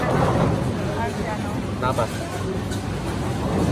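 Bowling alley din: a steady low rumble of balls rolling and lane machinery, with a few brief shouts and calls from people and a sharp clack near the end.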